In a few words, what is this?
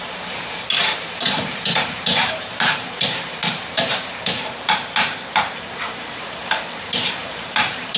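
spatula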